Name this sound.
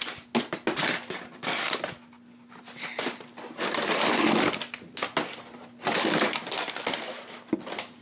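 packing material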